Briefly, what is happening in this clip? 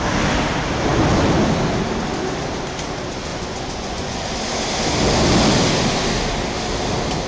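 Steady loud roar of road traffic on the bridge roadway beside the walkway, swelling several times as vehicles pass close by.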